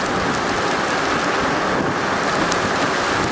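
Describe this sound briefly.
Steady rain in a thunderstorm.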